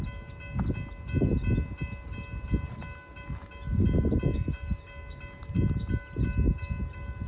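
Wind buffeting the microphone in irregular gusts, with a faint steady high ringing of several tones underneath.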